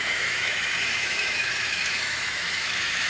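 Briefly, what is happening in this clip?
Battery-powered TrackMaster toy engine's small geared motor whining steadily as it runs along plastic track, with a rattle of gears and wheels.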